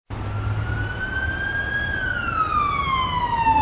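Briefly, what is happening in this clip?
An emergency vehicle siren wailing over a low rumble.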